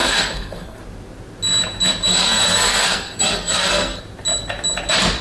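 Cordless drill driving a small screw into a dishwasher junction box cover, its motor whining steadily in short runs: a brief burst, a longer run of about two seconds, then a few short bursts near the end.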